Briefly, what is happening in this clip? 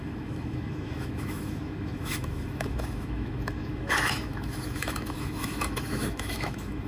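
Paperboard carton of a sun cream being handled and opened: light rustles and scrapes of card.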